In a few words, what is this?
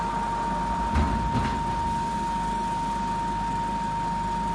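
conveyor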